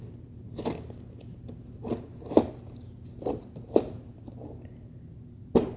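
Foam darts being pushed one by one into a Nerf 25-dart drum magazine: a series of about eight short, soft plastic clicks and knocks, several coming in pairs.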